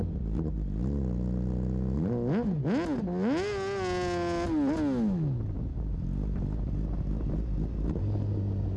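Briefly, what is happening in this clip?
Suzuki GSX-R sport bike engine revving up and falling back through gear changes.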